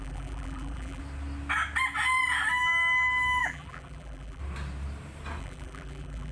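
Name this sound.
rooster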